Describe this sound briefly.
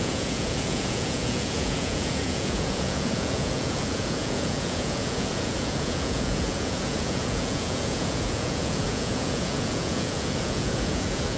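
River water rushing over rocks: a loud, steady, unbroken noise.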